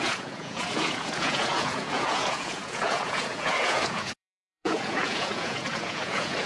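Dry leaf litter rustling and crunching in a dense run of short scuffs as macaques move over it. The sound cuts out briefly about four and a half seconds in.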